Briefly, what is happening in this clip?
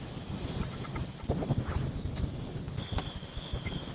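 Insects chirring in a steady high drone over low rustling and a few scattered knocks.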